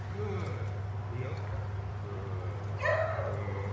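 A dog barks once, loud and short, about three seconds in, over a steady low hum.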